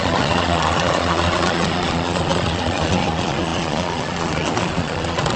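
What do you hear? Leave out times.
Model electric trains running on a layout, a steady rolling rumble and hum blended with the general din of a busy show hall.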